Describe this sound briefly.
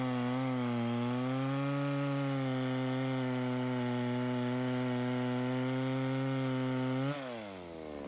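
Two-stroke engine of a McCulloch Pro Mac 650 chainsaw with an ungoverned carburettor, running at high revs while cutting through a log. The engine note wavers with the load.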